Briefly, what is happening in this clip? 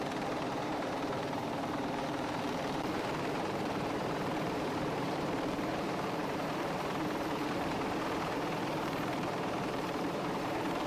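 A UH-1Y Venom helicopter's four-blade rotor beating and its turbines running steadily as it hovers.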